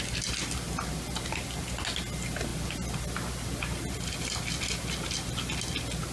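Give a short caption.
Shih Tzu eating dry kibble from a bowl.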